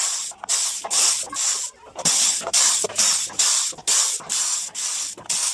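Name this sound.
spray paint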